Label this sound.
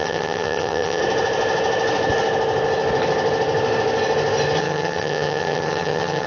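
hammer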